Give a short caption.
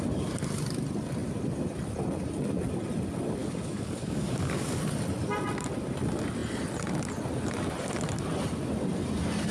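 Steady rumble of a ride along a road, the wind and vehicle noise heavy on the microphone, with a few short sharp clicks and rattles scattered through.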